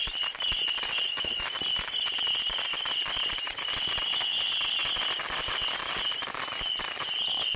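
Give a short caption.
Ground fountain firework with a whistling effect, spewing sparks with a shrill high whistle over hiss.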